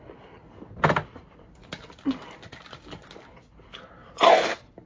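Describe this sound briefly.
Crisp bites and chewing of chocolate pretzel bark, a few sharp crunches.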